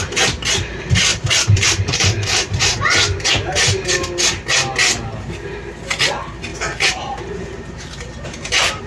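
Taro being grated by hand in a metal bowl: quick rasping strokes, about three or four a second. The strokes pause for a couple of seconds past the middle, then start again.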